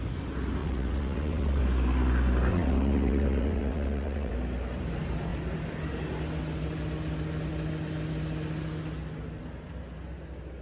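A motor vehicle's engine running close by, a steady rumble that swells about one and a half to three and a half seconds in and drops away near the end.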